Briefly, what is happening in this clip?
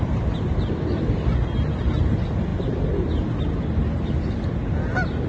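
Canada geese honking now and then over a steady low rumble.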